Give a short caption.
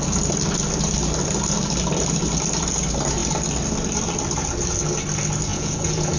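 Tap water running and splashing steadily into a plastic basin of leafy greens as they are rinsed by hand, spilling over the rim onto the floor.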